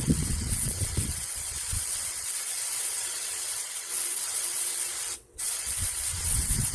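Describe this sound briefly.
Iwata airbrush spraying paint onto a shirt, a steady airy hiss.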